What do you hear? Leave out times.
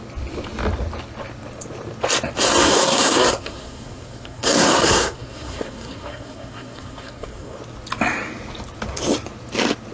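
Instant ramen noodles slurped up with chopsticks in about seven loud, noisy slurps, with chewing and small wet mouth clicks between them.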